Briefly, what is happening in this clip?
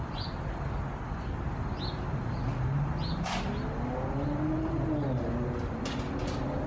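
Steady low traffic rumble with small birds chirping in short high notes.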